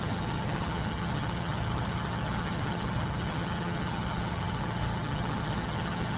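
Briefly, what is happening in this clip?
Chinese mini skid steer's small engine running at high throttle as the machine drives.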